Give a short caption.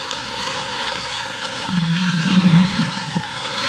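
Alligator roaring.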